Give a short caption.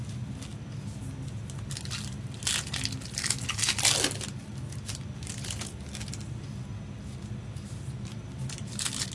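Plastic trading-card packaging crinkling and tearing in four short spells, over a steady low hum.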